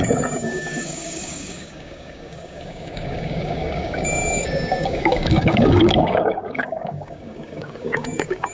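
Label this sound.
scuba bubbles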